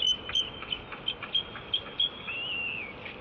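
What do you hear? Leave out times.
Bald eagles calling.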